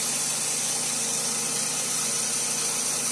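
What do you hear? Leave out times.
Woodland Mills HM122 portable bandsaw mill running steadily on its 7 hp Kohler engine, the band blade sawing lengthwise through a sycamore slab.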